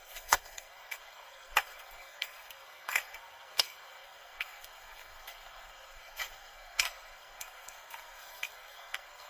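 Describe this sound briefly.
A series of short, sharp knocks and clicks at uneven intervals, about a dozen in all, a few much louder than the rest.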